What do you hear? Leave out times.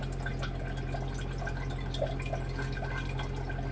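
A vacuum pump running with a steady hum while liquid trickles and drips through a filter.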